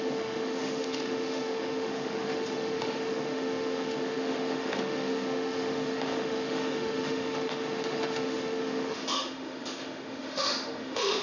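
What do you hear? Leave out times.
Steady machine hum, like a fan or motor, with a few small sharp clicks and knocks.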